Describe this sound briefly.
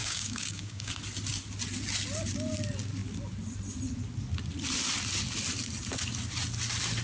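A crinkly plastic ribbon toy and ivy leaves rustling in irregular bursts as a kitten bats and bites at it.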